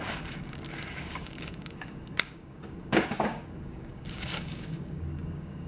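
Clear plastic bag crinkling and rustling as a pop filter is pulled out of its cardboard box and unwrapped, with a sharp click about two and a half seconds in.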